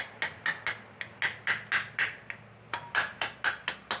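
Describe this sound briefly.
Steel spoon tapping the back of a halved pomegranate held cut-side down, knocking the seeds loose.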